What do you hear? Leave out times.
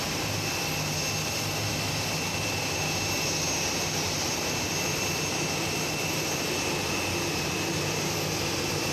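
Airliner's jet engines running with a steady high whine over noise, alongside the low hum of a pushback tug's engine during pushback.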